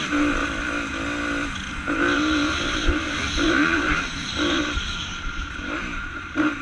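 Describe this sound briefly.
2016 Honda CRF250R's single-cylinder four-stroke engine revving up and down again and again as the dirt bike is ridden along a trail, with knocks and clatter from the bike over bumps.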